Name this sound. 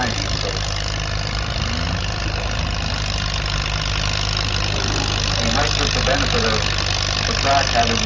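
tractor engine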